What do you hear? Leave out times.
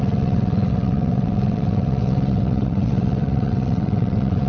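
Outrigger fishing boat's engine running steadily under way, a loud, even drone that holds one pitch.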